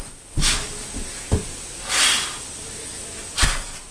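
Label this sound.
breathing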